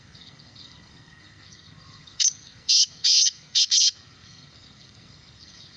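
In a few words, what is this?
francolin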